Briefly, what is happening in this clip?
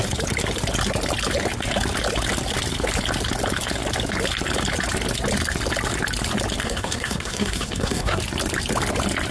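Steady rain falling, a continuous hiss dotted with many separate drop hits, with water running off.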